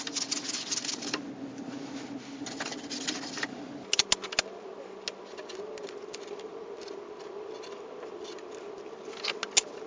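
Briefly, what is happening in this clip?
Hands working over a rusty steel saw blade on a wooden workbench.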